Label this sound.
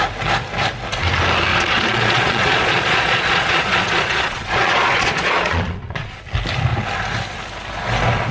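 stirring food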